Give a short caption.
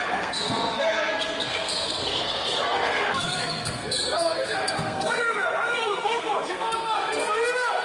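Live game sound of basketball in a large indoor arena: the ball bouncing on the hardwood, with voices from players and spectators. Several game clips are cut together, so the sound changes abruptly a few times.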